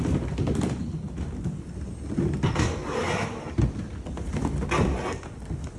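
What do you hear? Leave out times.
Skateboard wheels rolling over the wooden ramps of a skate bowl: a steady rumble broken by several sharp knocks of the board on the wood.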